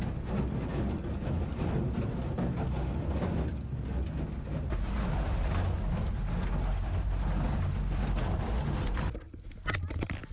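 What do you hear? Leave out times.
Yamaha outboard motor running as the pontoon boat moves through the water, with heavy wind rumble on the microphone.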